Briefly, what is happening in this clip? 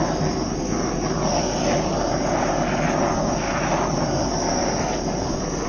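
Handheld torch flame hissing steadily as it is passed back and forth over wet acrylic pour paint.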